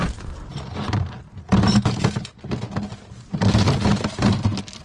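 Heavy half-inch steel chain rattling and clinking as it is handled, in two loud bursts of link clatter about two seconds apart.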